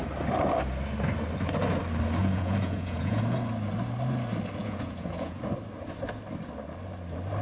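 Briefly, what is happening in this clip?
A small 4WD SUV's engine working on an off-road track, its revs rising and falling over and over.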